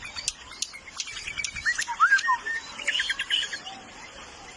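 White-eared bulbul calling: a couple of short slurred whistles about two seconds in, then a quick run of short chirps. A string of sharp clicks runs through the first two seconds.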